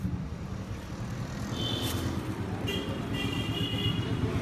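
Street traffic noise: a steady low engine rumble from passing vehicles, with short high-pitched horn toots about one and a half seconds in and again around two and a half to three and a half seconds in.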